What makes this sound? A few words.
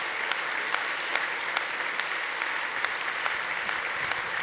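crowd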